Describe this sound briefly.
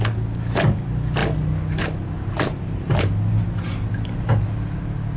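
Kitchen knife slicing tomatoes held in the hand over a steel bowl.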